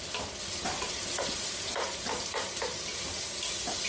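Pork belly pieces, onion and garlic sizzling as they are sautéed in a stainless steel pot, stirred with a wooden spatula that scrapes and knocks against the pot several times; the loudest knock comes about two seconds in.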